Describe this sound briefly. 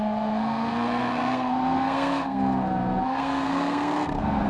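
Corvette V8 engine heard from inside the open-top cabin, driven hard through a coned autocross course: the revs climb and fall again and again as the car accelerates, lifts and shifts between corners, with several sudden drops in pitch.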